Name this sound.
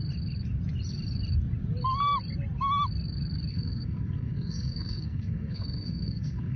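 monkey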